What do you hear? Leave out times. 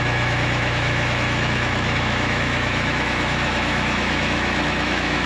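Engine of a portable swingblade sawmill running steadily.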